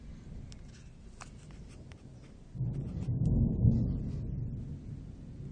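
Thunder rumbling: a low rumble starts suddenly about three seconds in, swells to its loudest a second later, then fades over the next two seconds. A few faint clicks come before it.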